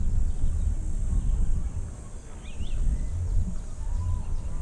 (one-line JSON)
{"title": "Universidade Federal do Recôncavo da Bahia - Avenida Alberto Passos, 294 - Centro, BA, 44380-000 - Quadra da UFRB. Area de Lazer Estudantil", "date": "2014-03-08 10:18:00", "description": "Captação feita com base da disciplina de Som da Docente Marina Mapurunga, professora da Universidade Federal do Recôncavo da Bahia, Campus Centro de Artes Humanidades e Letras. Curso Cinema & Audiovisual. CAPTAÇÃO FOI FEITA COM UM PCM DR 50. QUADRA DA UFRB, AINDA EM CONSTRUÇÃO, TINHA UNS NINJAS TREINANDO LÁ NO MOMENTO, EM CRUZ DAS ALMAS-BAHIA.", "latitude": "-12.66", "longitude": "-39.09", "timezone": "America/Bahia"}